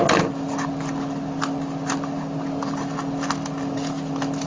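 Cardboard and paper of a homemade dollhouse being handled. There is one loud crinkle about a quarter second in, then faint scattered rustles and clicks over a steady low hum.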